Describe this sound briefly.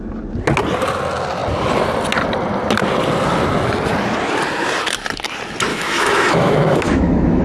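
Skateboard wheels rolling on concrete, broken by many sharp cracks of the tail popping and the board landing as tricks are done over bumps and banks.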